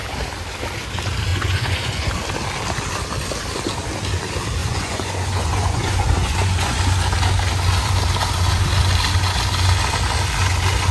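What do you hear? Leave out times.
Steady splashing of a garden pond fountain, with a low rumble of wind on the phone's microphone.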